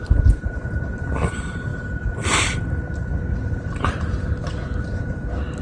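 Airedale terrier puppy playing with a ball on grass, head down at the ball and rolling on it: a few short scuffing, huffing sounds about a second and a half, two and a half and four seconds in, the middle one the loudest.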